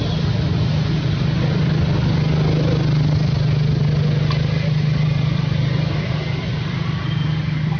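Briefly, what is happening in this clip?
A steady low hum.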